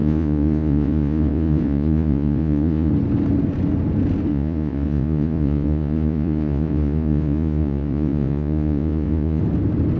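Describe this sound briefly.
Steady cabin noise inside an Airbus A380 taxiing on the ground: an even rumble and hiss from the engines and airflow.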